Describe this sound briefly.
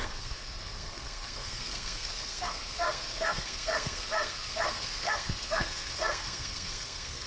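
Dogs wading in a shallow pond, water sloshing under a steady high hiss.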